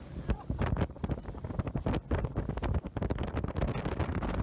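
Wind buffeting the microphone in irregular gusts aboard an inflatable boat running across choppy water.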